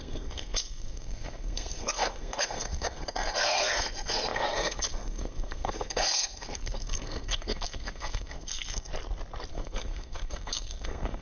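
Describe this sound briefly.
Close-miked eating: biting and chewing through strawberries, crab sticks and chili-sauced enoki mushrooms, a dense run of small wet clicks.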